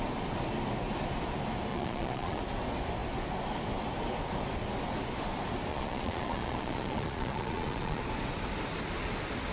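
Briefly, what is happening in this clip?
An express train running through a station in heavy rain: the hiss of the downpour and the rumble of the passing coaches blend into one dense, steady rush.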